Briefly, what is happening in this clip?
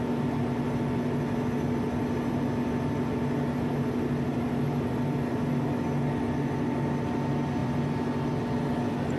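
A heavy machine running steadily and loudly, a constant drone with a low hum that pulses evenly and higher steady tones above it.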